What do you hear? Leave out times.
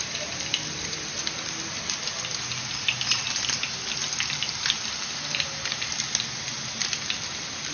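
Beef sausages frying in a non-stick pan: a steady sizzle dotted with frequent small pops and crackles of spitting fat.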